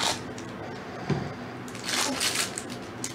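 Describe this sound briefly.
Foil wrapper of a Bowman baseball card pack crinkling and tearing as it is opened by hand, in a series of short bursts.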